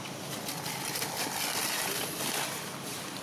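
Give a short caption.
Dry leaf litter crackling and rustling in short bursts as macaques move over it.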